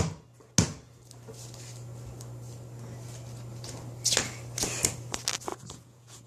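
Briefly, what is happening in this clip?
Basketball bouncing on a hardwood floor close by: sharp thuds in uneven runs, some quick and close together, others single and loud. A steady low hum runs underneath.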